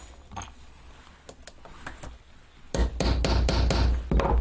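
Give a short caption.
Small hammer driving a steel leather punch through a leather strap onto a steel plate on a wooden bench.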